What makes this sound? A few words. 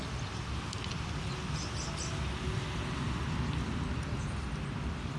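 vehicle engine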